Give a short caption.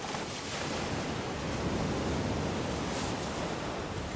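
Wind buffeting the microphone over the wash of a choppy sea.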